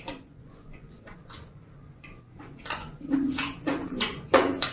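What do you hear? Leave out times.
Close eating sounds of a person chewing sauce-coated fried chicken lollipops.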